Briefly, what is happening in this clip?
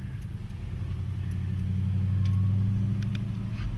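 Hearse engine running steadily, heard from inside the cabin.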